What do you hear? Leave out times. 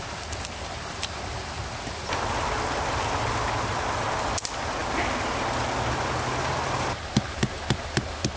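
Steady rushing of a small woodland stream, with a few scattered clicks of sticks being handled.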